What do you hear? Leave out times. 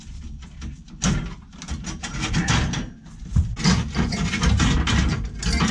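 Close, irregular scraping, clicking and rubbing of tools on the copper tubing of a freezer's discharge condensate loop as the leaking loop is cut out.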